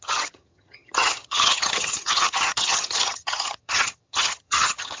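Crunchy bites and chewing of giant blue and green hot Cheeto-style puffs, close to the microphone: one quick crunch, a brief pause, then a run of loud crunches at about two to three a second.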